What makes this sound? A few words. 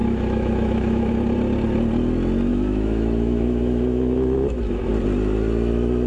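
motorcycle exhaust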